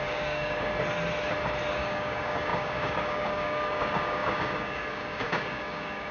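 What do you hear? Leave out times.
Alstom X'trapolis 100 electric multiple unit pulling away, with a steady electric whine from its traction equipment.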